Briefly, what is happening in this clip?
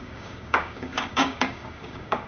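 A string of sharp clicks and light knocks as small metal fender-flare mounting hardware is fumbled by hand against the UTV's plastic body and frame while a bolt is being started blind.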